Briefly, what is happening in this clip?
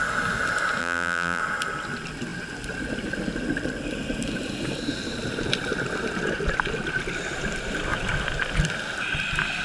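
Underwater sound picked up through a diver's camera housing: scuba regulator breathing.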